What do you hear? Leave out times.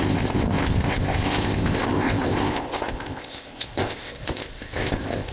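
A mountain bike descending a dirt trail at speed, with wind rushing over the microphone.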